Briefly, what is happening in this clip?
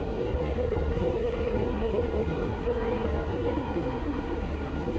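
E231 series 1000 EMU with Hitachi IGBT-VVVF control, heard from inside a motor car running at speed: steady rumble of wheels on rail with a few knocks.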